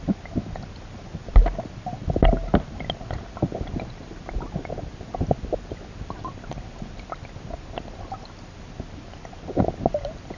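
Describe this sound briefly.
Water sound picked up by a submerged camera: scattered gurgles and sharp knocks.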